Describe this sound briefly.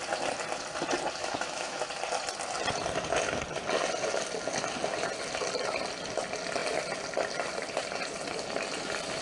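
Sausages frying in a hot pan: a steady sizzle with many small crackles and pops.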